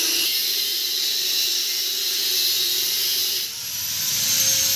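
Steady, loud hiss that dips briefly near the end.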